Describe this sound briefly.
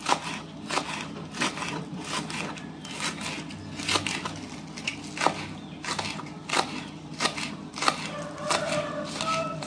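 Kitchen knife chopping green onion on a wooden cutting board.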